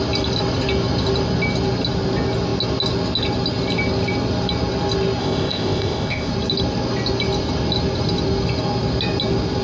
Soundscapes > Other
Still hum shine drops 01/29/2023
Still hum shine drops